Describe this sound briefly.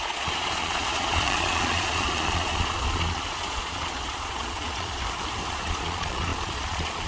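Steady rushing, splashing water with an intermittent low rumble.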